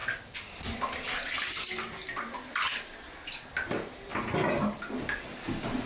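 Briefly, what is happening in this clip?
Shallow bathwater splashing and sloshing in a tub in irregular bursts as a Cavalier King Charles spaniel puppy is lathered and washed by hand, with a few sharper splashes.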